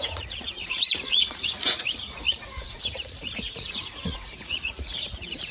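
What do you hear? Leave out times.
A flock of ducklings peeping continuously, with chickens clucking among them.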